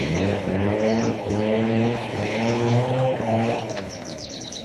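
A cow lowing: one long, low moo that rises in pitch at the start, holds for about three seconds and falls away near the end.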